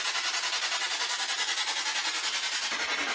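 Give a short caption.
Spirit box sweeping through radio stations.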